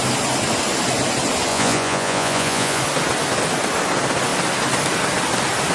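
Steady rushing of a waterfall and fast mountain stream, an even, unbroken noise.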